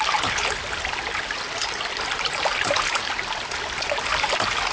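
Land To House 1-inch hydraulic ram pump cycling on its own: its waste valve snaps shut with a sharp knock about every two seconds, between smaller clicks, over steadily trickling creek water. With the delivery end closed off, each stroke builds pressure in the pump's tank.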